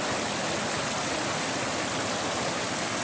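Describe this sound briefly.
River rapids rushing steadily over rocks, a constant whitewater roar.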